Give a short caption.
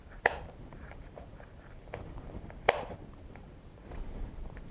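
Small precision screwdriver driving the mounting screws of a micro wing servo into its plastic servo frame: scattered light clicks and scrapes of the tool and fingers on the frame, with a few sharper clicks.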